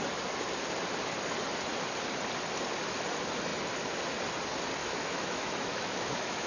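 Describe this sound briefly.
River rapids running high, fast water rushing over and around rocks in a steady, unbroken rush.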